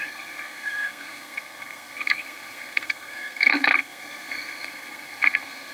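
Sped-up room sound: a steady high hum with scattered sharp clicks and knocks. The loudest is a short cluster of knocks about three and a half seconds in.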